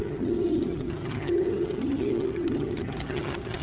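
Airport public-address announcement: a woman's voice over the terminal loudspeakers, echoing in the large hall, giving a final check-in call for a departing flight.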